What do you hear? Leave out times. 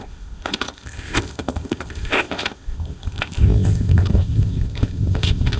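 Canoe paddle strokes: splashes and drips of water off the wooden paddle blade with short clicks.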